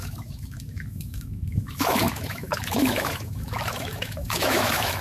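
Shallow water sloshing and splashing in short bursts, about one and a half, two and a half and four and a half seconds in, as someone wades through it, over a low steady rumble.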